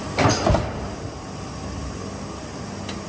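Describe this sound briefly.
Large mechanical stamping press running with a steady hum.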